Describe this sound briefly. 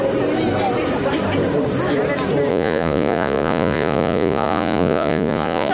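Crowd chatter: many people talking at once, close around the microphone, with no single voice standing out.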